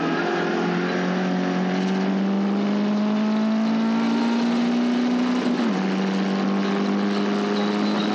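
Caterham race car engine accelerating under load, revs climbing steadily in one gear, then a quick upshift about five and a half seconds in that drops the pitch before it pulls up again.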